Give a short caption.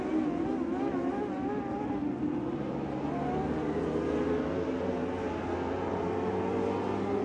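A pack of dwarf race cars' motorcycle engines racing together, several engine notes overlapping and wavering up and down in pitch as the drivers lift and get back on the throttle.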